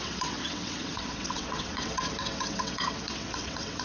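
Chicken pieces frying in oil in a non-stick frying pan, crackling with irregular sharp pops, several a second, as a thick ground masala paste is poured over them.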